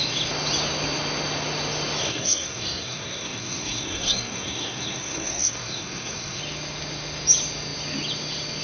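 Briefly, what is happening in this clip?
Tropical forest ambience.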